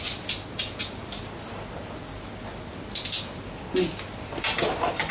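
Small ring light parts clicking and ticking as they are handled and fitted together by hand. There are several quick clicks in the first second and a half, one about three seconds in, then a cluster near the end.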